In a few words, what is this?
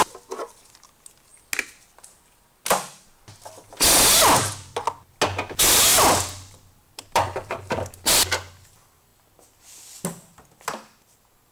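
ratchet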